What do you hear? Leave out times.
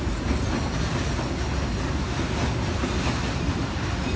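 Container freight train's loaded flat wagons rolling past at close range: a steady, loud rumble of steel wheels with repeated clicks as they run over the rail joints.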